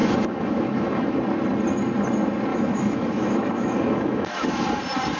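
Steady low rush of wind buffeting the microphone of a camera riding along on a moving road bike.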